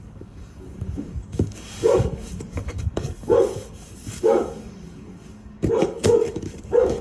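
A dog barking, about six short single barks spaced roughly a second apart, with a couple of sharp knocks in between.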